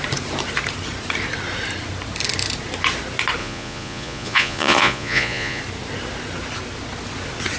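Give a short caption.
Desk crafting sounds: a tape runner pressed and rolled across a planner page, with paper and sticker-sheet handling and scattered clicks and taps.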